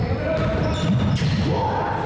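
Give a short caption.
Basketball game sounds echoing in a large gym: the ball bouncing on the hardwood floor as it is dribbled, with short high sneaker squeaks on the court.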